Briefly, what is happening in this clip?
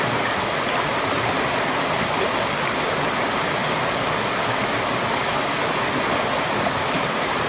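The Mattock River, a small river, running steadily over rocks in a shallow stretch: an even, continuous rush of flowing water.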